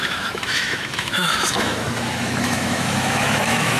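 A car engine running close by in a parking lot, its low hum growing louder toward the end as the vehicle approaches. There is a brief, faint noise a little over a second in.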